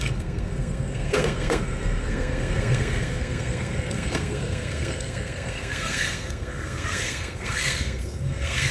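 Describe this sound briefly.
Radio-controlled model truck running, its small electric drivetrain and gears making mechanical noise over a low rumble.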